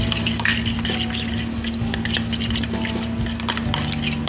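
A fork stirring and beating a raw egg mixture with chopped vegetables in a plastic bowl: quick, continuous clicking and scraping of the fork against the bowl.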